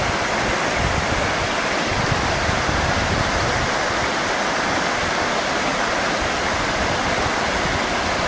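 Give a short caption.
Fátyol waterfall's water cascading down its limestone tufa steps: a steady rushing noise.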